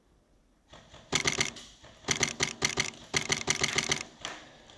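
Wolverine MTW HPA airsoft rifle firing several short bursts of rapid, sharp shots, about ten a second.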